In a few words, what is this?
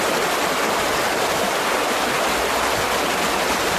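floodwater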